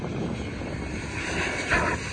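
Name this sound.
jet airliner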